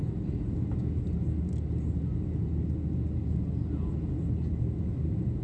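Steady low drone of jet engines and rushing air heard inside an airliner cabin, climbing after takeoff.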